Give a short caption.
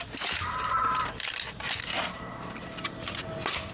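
Bamboo being split with a machete: repeated sharp cracks and knocks as the blade is driven into the tube and the culm splits apart.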